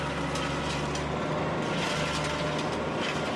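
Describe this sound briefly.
A TYM T25's 25 hp diesel engine runs steadily while its front grapple pushes into a brush pile, with branches cracking and snapping.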